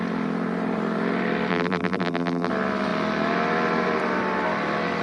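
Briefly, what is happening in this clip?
Paramotor's backpack engine and propeller running as the powered paraglider flies by.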